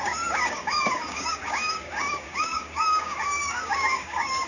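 Rottweiler puppies whimpering, a steady run of short, high whines at about three a second.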